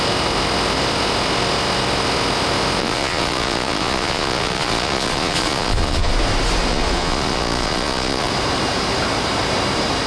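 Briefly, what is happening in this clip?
A few light clicks and knocks.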